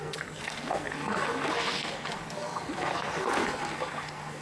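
Small boat on floodwater: light, irregular splashing and lapping of water against the hull, over a faint low steady hum.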